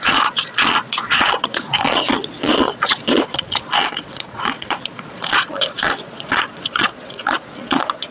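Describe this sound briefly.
Crunching and chewing of a crumbly white substance right at a microphone.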